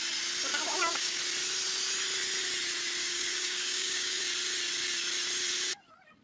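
Angle grinder with a sanding disc running steadily with a constant whine while it sands a wooden furniture leg, the disc scrubbing the wood. The sound cuts off suddenly about six seconds in, leaving quiet.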